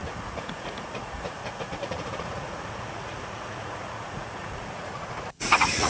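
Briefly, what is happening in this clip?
A miniature 15-inch gauge steam train running.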